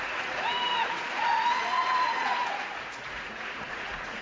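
Theatre audience applauding steadily, with a couple of short voices calling out over the clapping about a half and one and a half seconds in.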